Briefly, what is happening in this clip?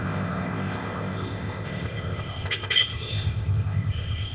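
Auto-rickshaw engine running steadily under way, heard from inside the cab.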